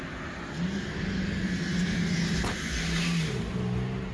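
A BMW 3 Series boot lid being shut, a single sharp slam about two and a half seconds in, over a car engine running steadily from about a second in.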